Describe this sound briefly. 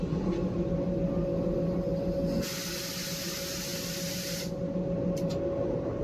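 Diesel-electric locomotive running at idle.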